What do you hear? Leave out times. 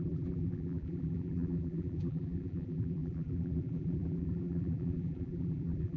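Cabin noise inside a Boeing 777-300ER in flight: a steady low rumble of its GE90 engines and air rushing past the fuselage, unchanging throughout.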